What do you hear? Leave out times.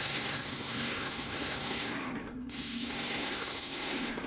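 Paint spray gun on an airless sprayer hissing as it sprays onto plywood, in long passes that break off briefly several times when the spray stops. A steady low hum runs underneath.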